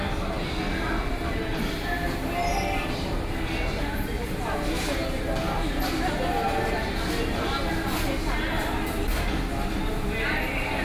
五角場, Shanghai - Fast food（KFC）
sitting in the Fast food(KFC), The crowd, Binaural recording, Zoom H6+ Soundman OKM II
Shanghai, China, 22 November 2013